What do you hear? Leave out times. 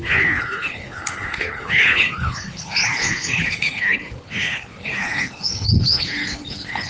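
Birds calling across open farmland: several bouts of rapid, high chirping trills and many shorter calls, with crows cawing.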